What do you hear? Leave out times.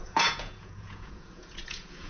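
Water sloshing and splashing as grain is swished by hand in a plastic bowl of water and the water is poured off, in irregular splashes and drips.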